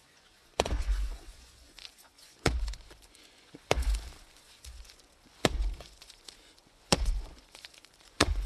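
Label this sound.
axe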